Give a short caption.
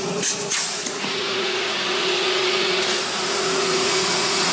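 Numatic Henry HVR 200A vacuum cleaner starting up with a rising whine and a loud rushing hiss.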